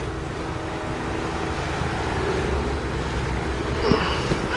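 Domestic cat purring steadily while being brushed, with the brush rubbing through her fur. A knock about four seconds in and a brief high-pitched sound near the end.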